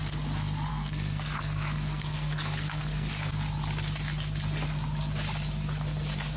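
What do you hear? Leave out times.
Footsteps and crackling in dry leaf litter over a steady low hum.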